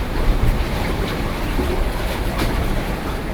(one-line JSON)
{"title": "璜港漁港, 萬壽里 Jinshan District - At the quayside", "date": "2012-07-11 08:16:00", "description": "At the quayside, sound of the waves\nZoom H4n+Rode NT4(soundmap 20120711-28 )", "latitude": "25.23", "longitude": "121.65", "altitude": "7", "timezone": "Asia/Taipei"}